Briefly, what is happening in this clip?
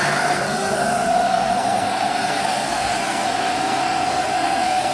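The JetCat PHT3 turbine of a 1:4-scale EC 145 model helicopter in flight, a steady high whine with the rotor's rush.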